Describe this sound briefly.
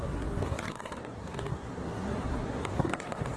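Hurricane wind and rain with floodwater rushing: a steady, loud rush of noise with frequent sharp crackles all through it.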